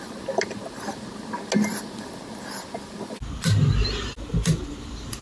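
Small scissors snipping twice, two sharp clicks about a second apart, trimming at a fly-tying vise, after a few faint clicks of thread and fingers handling the fly.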